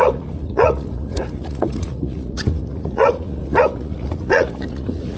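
A dog barking: several short barks, two close together early and three more after a pause of about two seconds.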